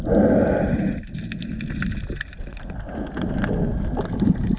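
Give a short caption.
Muffled underwater sloshing and rumbling picked up by a camera in a waterproof housing, with scattered knocks.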